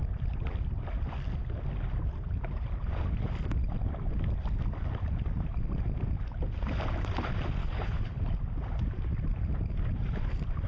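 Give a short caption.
Strong wind buffeting the microphone in a steady low rumble.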